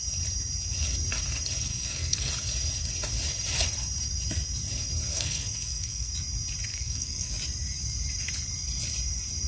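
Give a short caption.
Dry leaves rustling and crackling in short bits as a hand picks through forest leaf litter, over a steady high-pitched insect drone and a low rumble.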